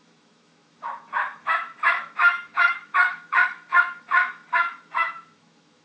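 Turkey call sounding a run of about twelve short yelps, roughly three a second, starting about a second in and stopping about a second before the end. It imitates a hen turkey's yelping, meant to get a gobbler to answer.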